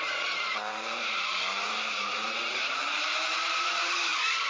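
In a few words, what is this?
car engine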